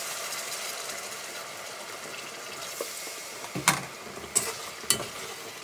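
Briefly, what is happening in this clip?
Sliced sausage and tomato sauce sizzling in an aluminium pot while a metal slotted spoon stirs it.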